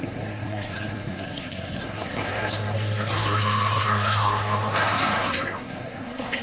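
Water running and splashing in a small bathroom for about three seconds, over a steady low hum.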